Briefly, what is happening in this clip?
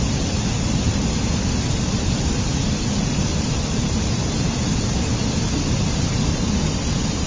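Rushing water of a stream cascading over rocks, a steady noise.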